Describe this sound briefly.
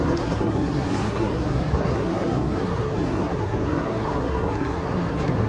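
Hong Kong double-decker electric tram running along street track, a steady loud running noise with motor hum.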